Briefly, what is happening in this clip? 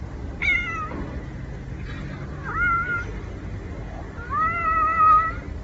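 Cat meowing over and over.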